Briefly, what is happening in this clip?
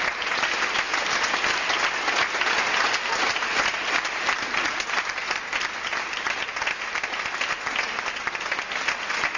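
A large theatre audience applauding, a dense, continuous clapping that holds steady throughout.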